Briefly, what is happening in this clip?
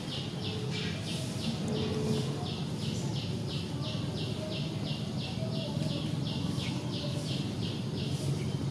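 Outdoor ambience with a steady low background hum.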